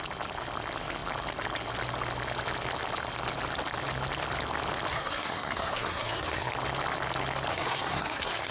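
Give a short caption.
Spare ribs simmering in a thick sauce in a black pan, bubbling and sizzling steadily.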